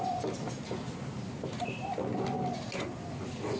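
A dove cooing in short held notes, twice, with light scattered clicks from a small screwdriver working on a plastic toy part.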